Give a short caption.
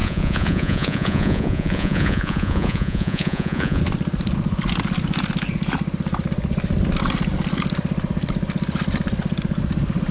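Small pump engine running steadily while the fishpond is pumped dry, with irregular splashes and knocks of water on top.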